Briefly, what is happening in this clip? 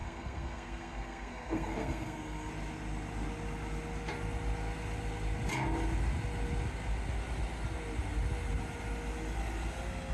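Volvo EW160E wheeled excavator's diesel engine running steadily, with a few sharp knocks.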